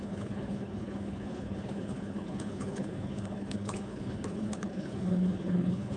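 Typing on a computer keyboard: faint, irregular keystrokes over a steady low hum.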